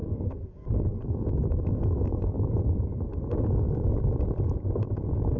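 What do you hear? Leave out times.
Wind buffeting and trail rumble from a mountain bike descending a dry dirt trail, picked up by a camera riding on the bike's rider, with frequent small clicks and rattles from gravel and the bike.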